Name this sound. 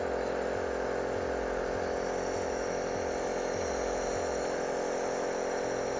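nebulizer compressor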